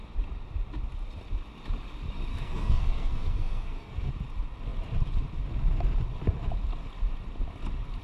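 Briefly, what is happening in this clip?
Rushing river water around an open canoe being paddled downstream, with wind buffeting the microphone.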